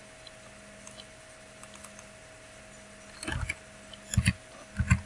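Computer mouse being clicked and handled on the desk: a handful of short clicks with soft thumps bunched in the second half, over a faint steady hum.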